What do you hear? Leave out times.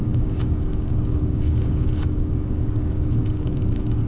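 Small scissors snipping the ends of a metallic ribbon.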